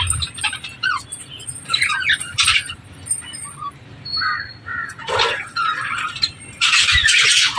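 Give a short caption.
A flock of budgerigars chirping and chattering, short scattered calls throughout.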